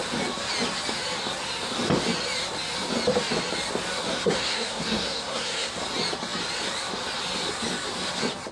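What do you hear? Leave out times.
High-torque hobby servo motors driving a robot doll's limbs: a loud hissing buzz with a wavering high whine, broken by two sharp knocks.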